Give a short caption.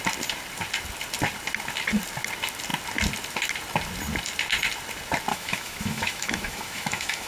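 Underwater reef crackle: a steady stream of irregular clicks and pops, with a few louder sharp clicks scattered through, heard from a camera in its waterproof housing on the seabed.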